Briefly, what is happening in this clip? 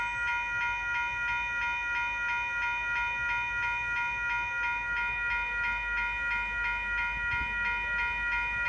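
Railway level crossing warning bells ringing continuously in a fast, even, repeating ding, the sign that the crossing is active for an approaching train.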